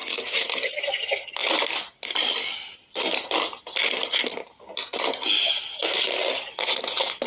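Rapid, irregular rustling and clattering, many short noisy bursts one after another.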